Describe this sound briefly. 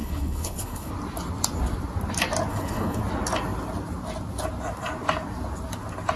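Handling noise from fitting a pickup into a foil-shielded plastic pickguard.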